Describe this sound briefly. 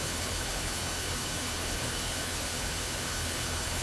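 Steady hiss of recording-system noise with a faint electrical hum and a few thin high whine tones, otherwise unchanging.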